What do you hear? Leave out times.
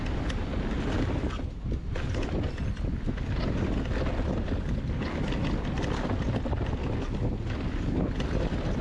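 Wind buffeting the microphone over the rumble of a Rocky Mountain Altitude Powerplay electric mountain bike's tyres on a dirt and stone trail during a fast descent, with frequent knocks and rattles from the bike over bumps.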